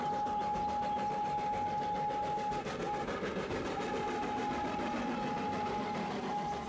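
A locomotive dressed as Thomas the Tank Engine sounding its whistle in long, steady blasts, broken briefly a little over two and a half seconds in, over the rumble of the moving train. The sound cuts off abruptly near the end.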